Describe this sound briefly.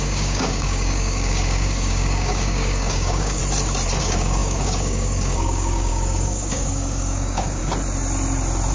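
JCB 3DX backhoe loader's diesel engine running steadily while the backhoe arm digs, with a few sharp knocks and clunks now and then.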